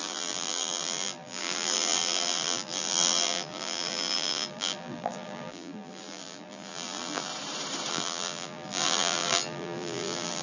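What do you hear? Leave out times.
A turning tool cutting and scraping red incense wood as it spins on a large wood lathe: a steady rasping hiss that breaks off briefly again and again.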